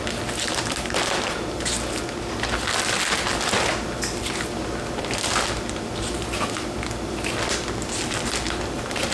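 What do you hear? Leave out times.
A plastic Ziploc bag crinkling in irregular rustles as gloved hands stuff raw chicken thighs into it.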